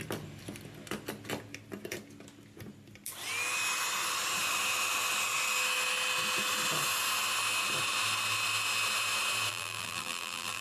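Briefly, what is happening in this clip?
A few light clicks and knocks.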